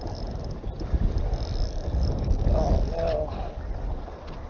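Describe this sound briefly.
Spinning reel being worked against a large jack crevalle on a light rod, its mechanism running through the fight.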